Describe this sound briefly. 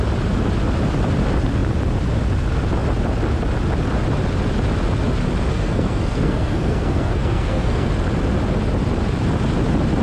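Steady cabin drone of a Cessna 172SP in flight: its four-cylinder Lycoming engine and propeller running at a constant setting.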